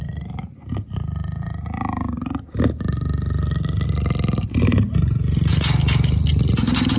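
Leopard giving an aggressive snarling growl: a low, pulsing rumble throughout, with a sharper, louder snarl about five seconds in.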